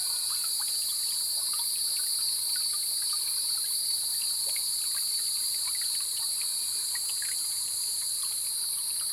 種瓜坑溪, 成功里 Puli Township - Cicadas and Stream
Cicadas cry, Sound of water
Zoom H2n Spatial audio
Nantou County, Taiwan, 13 July 2016